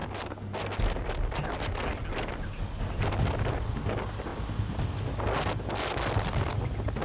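Wind buffeting the microphone in repeated gusts, over the low steady drone of a Jeep Wrangler Rubicon's engine as it crawls up a steep slickrock ledge.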